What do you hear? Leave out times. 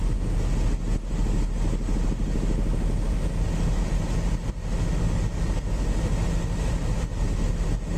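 Helicopter engine and rotor noise heard from inside the cabin: a loud, steady drone with a faint high whine running through it.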